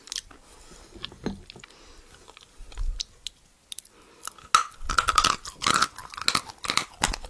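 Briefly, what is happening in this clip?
Close-miked chewing of a wet, crumbly white mineral paste in the mouth. Soft, squishy mouth sounds come first.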